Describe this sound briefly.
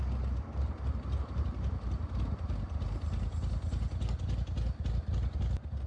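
The Allard's Ford engine, on twin Stromberg carburettors, running under load as the car is driven, with its fuel pressure freshly set at the regulator.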